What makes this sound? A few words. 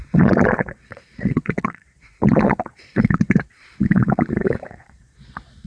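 stomach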